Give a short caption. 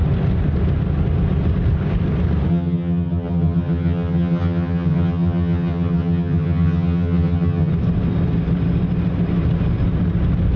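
Train with a diesel locomotive, its engine a steady loud drone as the train runs on the rails.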